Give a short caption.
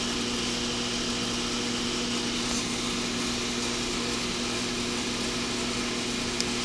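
Steady mechanical hum of a running machine, unchanging throughout.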